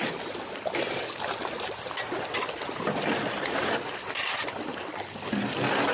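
Crocodiles splashing in a shallow feeding pond, with a shovel scraping across wet concrete. Several short, sharp noisy bursts stand out, the loudest about four and a half seconds in.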